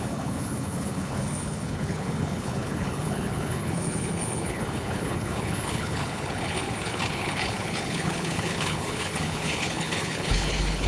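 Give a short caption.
Heavy diesel road-construction machinery and trucks running, a steady engine and mechanical din.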